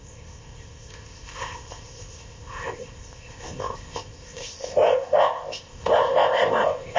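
Several dogs barking: faint at first, then loud, rapid barking breaks out about five seconds in and keeps going. The dogs are barking at workers coming down past the property.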